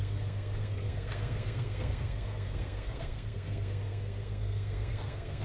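Boat outboard motor running steadily at idle, a constant low hum, with wind and choppy water noise around the hull and a few faint clicks.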